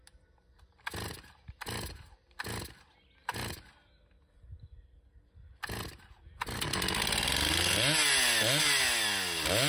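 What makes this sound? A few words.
chainsaw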